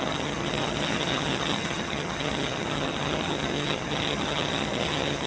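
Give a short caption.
Whitewater river rapids rushing, a loud, steady wash of water noise with no breaks.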